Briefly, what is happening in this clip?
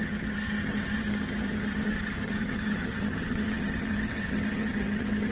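Citroën Saxo race car's four-cylinder engine held at high revs at full throttle in fifth gear, heard from inside the cabin.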